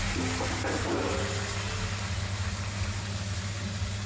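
Boiled cauliflower, potato, carrot and peas tipped from a metal plate into a hot kadhai of spiced oil, hissing and sizzling, with a clatter and brief ring of the plate against the pan about half a second in. A steady low hum runs underneath.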